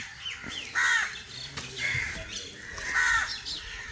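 A crow cawing three times, about a second apart.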